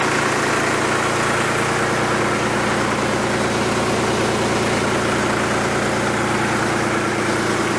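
Kubota B2261 compact tractor's three-cylinder diesel engine running steadily, with the front PTO engaged and turning.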